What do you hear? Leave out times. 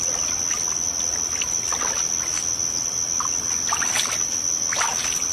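Steady, high-pitched insect chorus.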